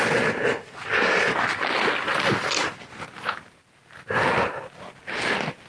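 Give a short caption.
Nylon tent fabric rustling and crinkling in irregular bursts as the tent and its pole are handled, with footsteps on grass.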